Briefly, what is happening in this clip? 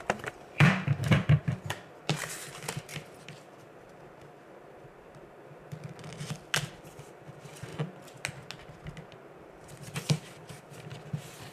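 Hands handling and placing cardstock and paper pieces on a cutting mat.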